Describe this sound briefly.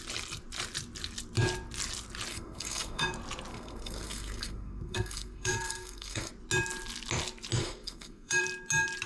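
A metal fork stirring ground-meat lumpia filling in a glass mixing bowl: irregular quick clinks of metal against glass, each with a short ring.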